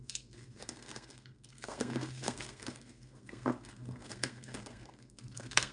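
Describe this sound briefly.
A packaging bag being crinkled and torn at by hand, in irregular rustling bursts.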